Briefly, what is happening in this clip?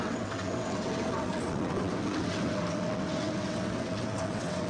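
Large hydraulic demolition excavator running steadily under load, with a held whine that wavers a little in pitch, and scattered cracks and knocks of material being broken.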